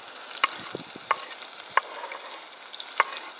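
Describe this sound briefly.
Chopped carrots and onion frying in hot oil in a pot over a small wood-burning camp stove, stirred with a spoon.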